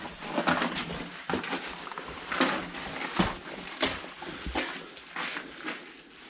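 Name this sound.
footsteps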